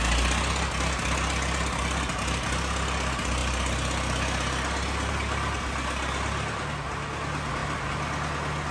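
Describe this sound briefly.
International TD9 crawler's four-cylinder gas-start diesel engine running after a complete overhaul.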